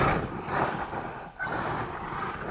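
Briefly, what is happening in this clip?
Radio-controlled monster truck driving over a dirt track: motor and tyres on loose dirt, the sound surging and dropping, mixed with wind rush on the microphone.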